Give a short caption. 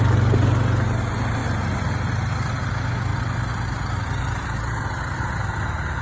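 Small engines running steadily.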